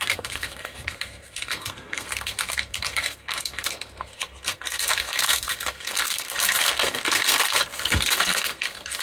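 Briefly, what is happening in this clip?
Clear plastic packaging crinkling and rustling as a small camera mount is unwrapped by hand.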